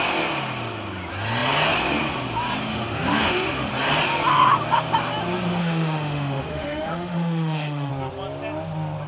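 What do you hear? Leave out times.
Car engine revved over and over through a loud sport exhaust.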